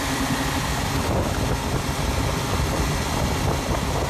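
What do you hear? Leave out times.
Two-stroke moped engine running steadily at speed while being ridden, its note holding level.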